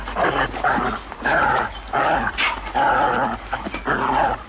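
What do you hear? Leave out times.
A dog barking and making other vocal sounds, mixed with speech.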